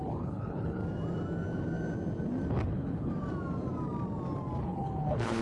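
Police car siren wailing, its pitch sweeping slowly down, rising quickly and falling again, over the Georgia State Patrol Dodge Charger's engine and road noise. About five seconds in, a louder rushing noise and a steady low hum start.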